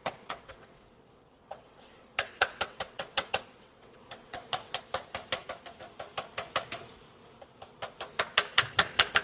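A bee package crate knocked in quick bursts of sharp raps, about four to six a second, to shake the bees out of it into the hive. A swarm of honeybees buzzes underneath.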